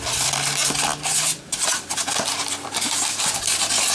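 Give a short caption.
Clear plastic wrapping crinkling and rustling as a hand rummages in a styrofoam packing insert, with irregular scratching and rubbing against the foam.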